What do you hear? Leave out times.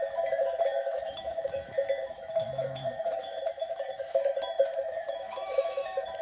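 Many sheep bells of a flock jingling and clanging together without a break, a dense, steady ringing.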